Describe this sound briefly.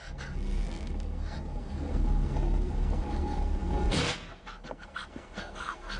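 Horror film soundtrack.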